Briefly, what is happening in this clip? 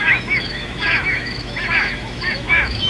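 A chorus of wild birds calling over one another, with many short arched whistled notes and a regular series of quick high notes.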